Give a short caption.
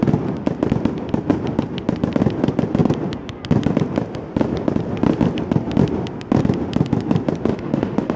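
Fireworks display.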